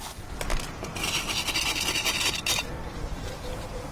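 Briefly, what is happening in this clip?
Gravel poured from a scoop onto the soil of a potted succulent.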